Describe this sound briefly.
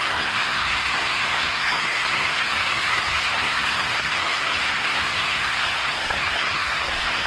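Mojarra fish frying in hot oil: a steady sizzle.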